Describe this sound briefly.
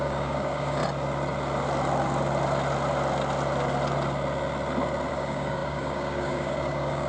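Engine of a small tracked auger drill rig running steadily under load while its continuous-flight auger turns and drills down through bedrock shale.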